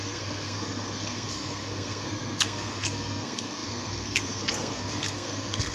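Close-up chewing of a bitten samosa, with a handful of scattered sharp, crisp crunches and clicks from the pastry crust. A steady low hum runs underneath.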